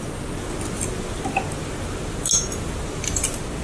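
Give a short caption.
Sheets of gelatin pressed down into a glass dish of water by fingers to soften them: faint small wet clicks and light splashes.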